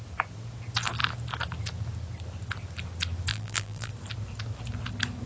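Young kitten suckling milk from a feeding bottle's teat: quick, irregular wet clicks and smacks of its mouth and tongue, over a low steady hum.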